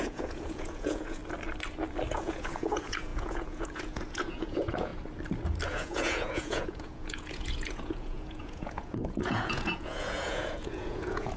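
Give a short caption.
Close-up wet eating sounds from sauce-soaked pork: chewing, lip smacking and sucking at the meat in a steady run of small clicks. Louder wet sucking bursts come a few times. A faint steady hum lies underneath.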